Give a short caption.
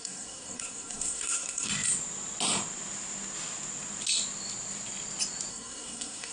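Small clicks and taps of a plastic earbud charging case and a screwdriver being handled as the case is taken apart.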